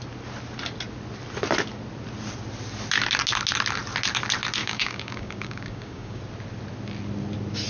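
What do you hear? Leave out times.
Crinkling and rustling as the cardboard and scooter deck are handled.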